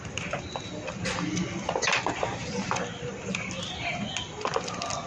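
Budgerigars nibbling and cracking a biscuit with their beaks: faint scattered clicks and crunches, several in quick succession about two seconds in.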